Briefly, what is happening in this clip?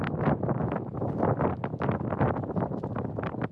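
Wind buffeting the microphone: a rough, uneven rumble that swells and drops in gusts, with scattered thumps.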